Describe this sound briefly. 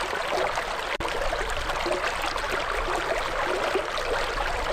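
Shallow stream running over and between rocks, a steady, even rush of rippling water.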